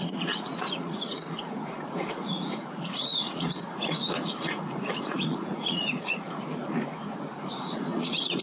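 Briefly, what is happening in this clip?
Small garden birds chirping and calling in quick, scattered bursts throughout. A few sharp knocks cut across them.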